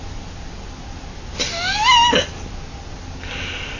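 A cat meowing once: a single rising call of under a second, about halfway through, that cuts off abruptly.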